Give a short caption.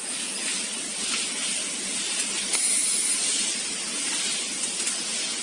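Handheld fiber laser welder working.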